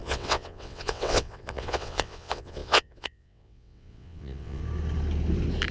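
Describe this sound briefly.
Knocks, clicks and scrapes of a helmet-mounted action camera being handled, and a vehicle passing on the road.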